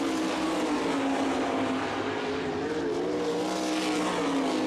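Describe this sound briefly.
A field of dirt-track sprint cars racing, several V8 engines running at high revs at once, their pitches wavering up and down as they go around the track.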